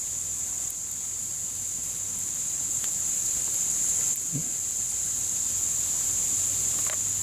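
Steady high-pitched chorus of insects, cricket-like, with a few faint crackles from the campfire.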